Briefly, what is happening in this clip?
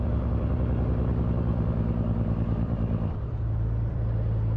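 Straight-piped Caterpillar C15 diesel in a Kenworth T800 hauling a loaded lowboy, pulling up through the gears: the engine note holds steady in each gear and steps down at each of about five shifts.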